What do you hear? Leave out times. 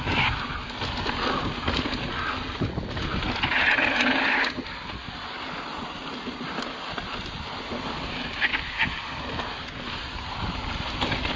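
Mountain bike descending a dry dirt and rock trail: tyres crunching over gravel and rock, with the bike rattling and clacking over bumps throughout. Wind rumbles on the microphone.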